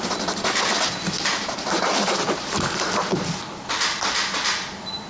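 Ballpoint pens scratching on paper, with papers and document folders being shuffled and handled, as a run of short scratchy strokes and light clicks; a quick cluster of clicks comes a little past the middle.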